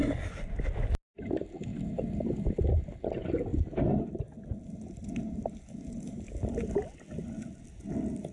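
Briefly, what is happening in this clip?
Muffled underwater noise from a diver's action camera: low water rushing and irregular dull thumps as the freediver moves and kicks.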